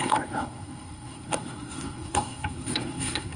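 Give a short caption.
Scattered sharp metal clicks and small taps as a motorcycle carburetor, with its throttle slide, return spring and cable, is handled and fitted by hand.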